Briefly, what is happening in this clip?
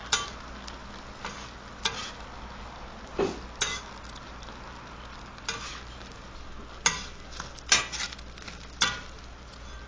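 Food sizzling on a hot flat-top griddle, with sharp clicks and scrapes of a metal spatula against the griddle plate as fried eggs are lifted onto burgers.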